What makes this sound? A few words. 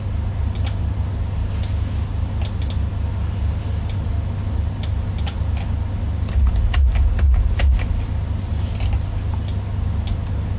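keyboard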